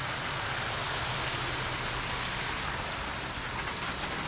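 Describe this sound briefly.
Toyota Fortuner's 2.8 diesel engine pulling a loaded car trailer through a shallow creek causeway, with the rush of water thrown up by the tyres.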